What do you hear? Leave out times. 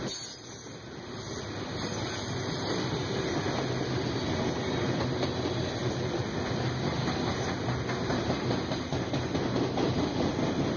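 Freight cars of a manifest train rolling past close by: a steady noise of steel wheels on the rails, with two brief dips in level.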